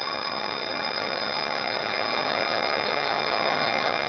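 A level-crossing warning alarm sounds steadily while a GM GT-22 diesel-electric locomotive draws up to the crossing. The engine and wheel noise grow steadily louder as it arrives near the end.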